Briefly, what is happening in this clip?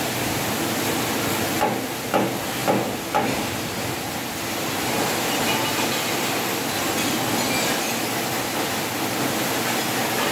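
Electric arc welding on a steel gate frame.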